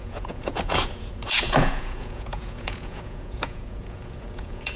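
A few faint clicks and knocks of a Canon DSLR being handled into the camera plate of a three-axis handheld gimbal, the loudest about one and a half seconds in.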